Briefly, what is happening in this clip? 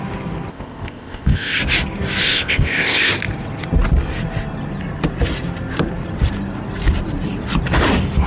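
Blue painter's tape pulled off its roll in several short tearing bursts and pressed down by hand onto the ribbed metal van roof, with scattered light taps and knocks.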